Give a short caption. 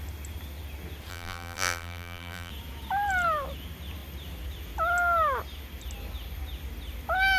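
Kitten meowing.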